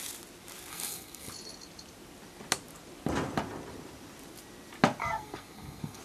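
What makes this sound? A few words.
cat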